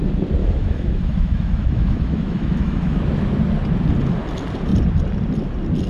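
Wind buffeting the microphone over shallow sea water, a steady low rush throughout. A few light splashes come in the second half.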